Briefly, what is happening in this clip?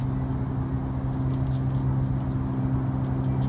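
A steady low hum, with faint irregular clicks and crunches from a striped skunk eating food off a tray.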